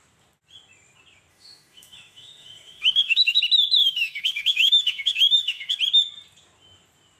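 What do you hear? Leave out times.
Javan grey-throated white-eye (opior Jawa) singing.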